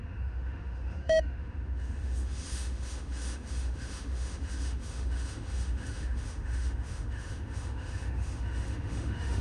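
A short sharp beep about a second in, then a grade-crossing warning bell starts ringing, a rapid even ding about four times a second, signalling the approaching Amtrak train. A low rumble runs underneath.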